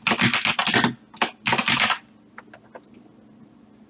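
Typing on a computer keyboard: a quick run of keystrokes for about two seconds, then a few scattered clicks.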